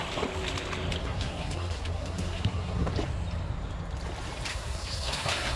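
Wind buffeting the microphone, a steady low rumble, with scattered light clicks and rustles over it.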